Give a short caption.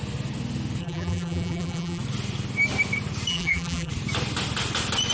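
Small motorcycle engines running.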